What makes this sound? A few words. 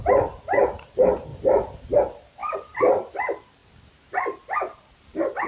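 dog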